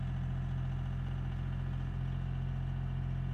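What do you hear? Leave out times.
Tractor engine running steadily.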